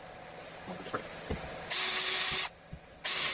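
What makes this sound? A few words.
cordless drill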